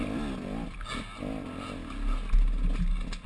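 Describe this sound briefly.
Dirt bike engine heard on board while riding a rough forest trail, revving up and down with the throttle. Knocks and scrapes come from the rough ground and brush.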